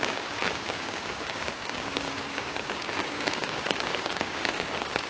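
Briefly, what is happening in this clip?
Steady rain falling, with many small drop ticks throughout.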